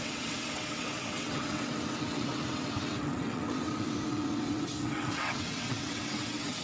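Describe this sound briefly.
Paper-pulp egg tray moulding machine running: a steady hum under a loud, continuous hiss of air.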